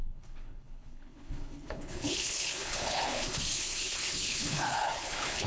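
Water running from a bathroom sink tap, starting about one and a half seconds in, with splashes as it is scooped onto the face. Near the end a sudden loud low boom comes in.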